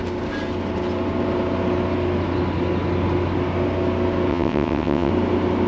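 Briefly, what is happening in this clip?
Steady drone of a motorhome's engine and tyre noise heard inside the cab, with a constant low hum, the engine working at full throttle up a steep grade.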